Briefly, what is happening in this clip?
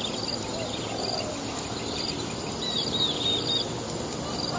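A chorus of insects droning steadily at a high pitch.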